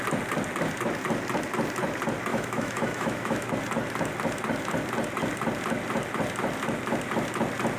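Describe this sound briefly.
SREE-60 sawdust briquetting press, a belt-driven flywheel machine, running steadily while pressing sawdust into briquettes, with a rapid, even pulsing rhythm.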